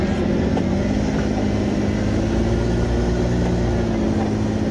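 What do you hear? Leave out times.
Polaris side-by-side's engine running under way.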